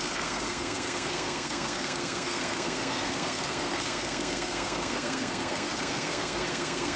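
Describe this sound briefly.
Sawdust pellet production line running: a vertical pellet mill and belt conveyor make a loud, steady mechanical din with a constant hum underneath.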